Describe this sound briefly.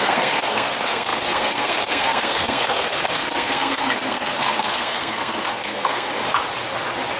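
Hail and rain pelting down: a dense patter of many sharp ticks from hailstones striking hard surfaces.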